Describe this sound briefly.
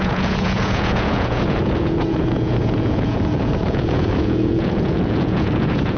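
Motorcycle engine running under way, its note rising and falling in steps as the rider works the throttle and gears, with wind rushing over the microphone.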